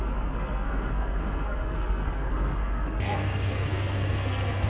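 Steady engine noise of idling diesel trucks at a truck-stop fuel island. About three seconds in it changes abruptly: the deepest rumble gives way to a slightly higher hum.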